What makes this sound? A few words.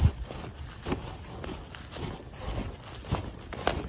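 footsteps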